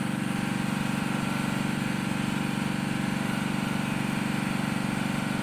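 Small engine running steadily at a constant speed: the machine used to clean out a newly drilled borehole.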